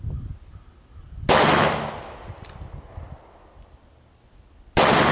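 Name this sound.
revolver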